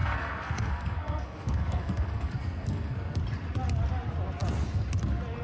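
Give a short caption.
Basketball bouncing on a hardwood gym floor during a pickup game, with repeated thuds, players' sneakers on the court and players' voices calling out around it.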